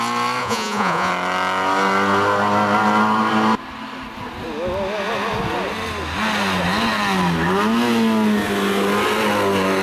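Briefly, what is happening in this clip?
Peugeot 106 rally car's four-cylinder engine held at high revs through hairpin bends, its pitch dipping sharply and climbing back several times as the throttle is lifted and reapplied.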